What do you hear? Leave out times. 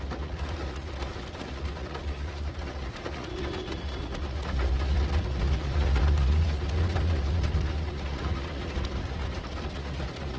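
Steady rain falling.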